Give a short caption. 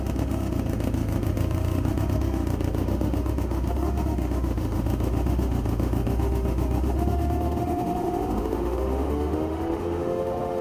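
1996 Mariner Magnum 40 hp four-cylinder two-stroke outboard motor running.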